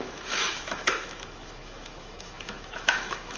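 Gloved hands handling plastic coolant hoses and a transformer inside an induction forge cabinet: scattered soft clicks, taps and rustles, with the sharpest click about three seconds in.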